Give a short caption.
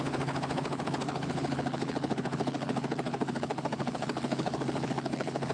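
Robinson light helicopter's piston engine and two-blade main rotor running steadily close by, through lift-off into a hover, flight and back on the landing pad with the rotor still turning.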